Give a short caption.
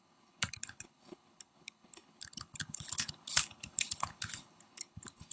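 Typing on a computer keyboard.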